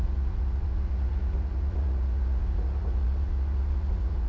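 Steady low electrical mains hum, a constant drone with its overtones, running under the recording with no speech.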